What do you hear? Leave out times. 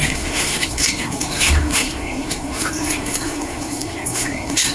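Sandpaper worked by hand along the cut edge of a small plastic model part: a series of faint, short, irregular scratching strokes.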